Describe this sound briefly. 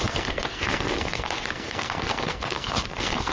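Clear plastic packaging of a cross-stitch kit crinkling and crackling as it is opened and handled, a dense run of small crackles throughout.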